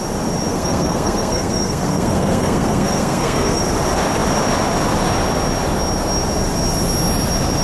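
Jet airliner engines passing: a steady rushing noise, heaviest in the low end, with a thin high whine over it, growing louder over the first couple of seconds and then holding.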